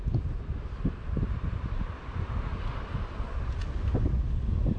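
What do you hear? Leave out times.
Wind buffeting the microphone in uneven gusts, over the wash of surf.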